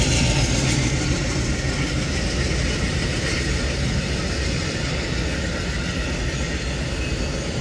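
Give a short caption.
Amtrak passenger train's locomotive horn sounding the grade-crossing signal: two long blasts, a short one and a final long one as the train approaches. The rumble and wheel noise of the train passing close by swell up under the last blast and carry on after it ends.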